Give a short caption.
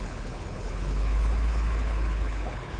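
Steady road traffic on a busy city street.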